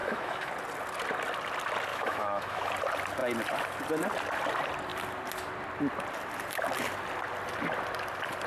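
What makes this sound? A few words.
fish splashing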